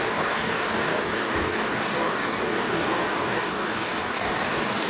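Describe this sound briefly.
Three-rail O-gauge model trains running on metal track: a steady, noisy rolling clatter of wheels and electric motors.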